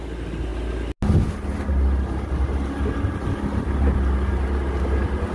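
Small open motorboat under way: its engine runs steadily, with wind buffeting the microphone. The sound cuts out for an instant about a second in.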